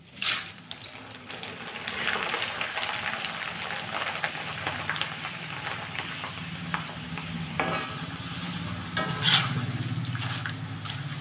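Corn flakes deep-frying in hot oil in a kadai: a sudden burst of sizzling near the start as the batch goes in, then a steady sizzle. A metal spoon stirring the flakes clicks and scrapes against the pan now and then.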